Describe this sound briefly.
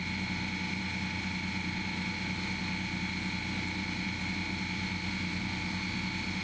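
Steady machinery drone with a constant high whine above it and a fast flutter in the low hum, unchanging throughout.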